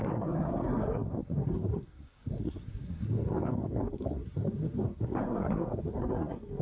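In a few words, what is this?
wind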